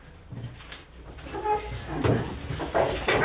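People's voices making wordless sounds: a few short vocal noises and two sharp clicks, then near the end a loud, drawn-out exclamation whose pitch falls.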